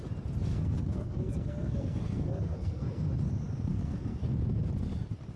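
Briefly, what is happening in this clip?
Wind buffeting the microphone: a loud, uneven low rumble that swells and dips, with faint voices underneath.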